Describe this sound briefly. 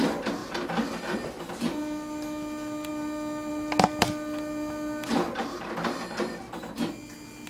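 Identicard Smart ID card printer, a dye-sublimation card printer, running a print job. After a short pause it makes five passes, each a steady motor whine.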